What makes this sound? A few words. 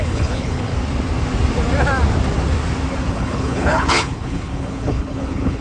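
bus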